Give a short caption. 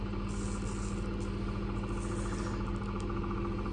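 A steady low hum with a couple of held tones and no distinct events.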